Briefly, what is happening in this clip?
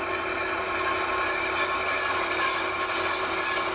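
An ESU sound decoder in an H0 model BR 216 diesel locomotive, played through the model's small speaker.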